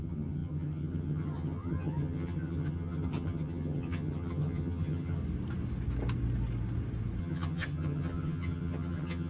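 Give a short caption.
Boeing 737-800 cabin noise while taxiing: a steady low rumble and hum from the engines at idle.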